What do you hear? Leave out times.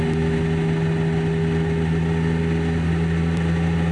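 Cessna 172's piston engine and propeller running steadily at cruise power, heard from inside the cabin.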